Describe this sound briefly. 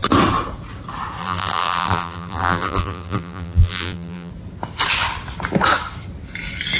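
Small plastic shaker bottles of sequins and confetti shaken over a glass dish of slime: irregular bursts of crisp rattling as the pieces pour out and land, with short quiet gaps between shakes.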